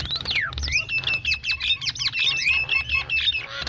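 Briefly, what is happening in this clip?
Javan mynas (jalak kebo) chattering noisily: a dense, overlapping stream of short chirping and whistled notes.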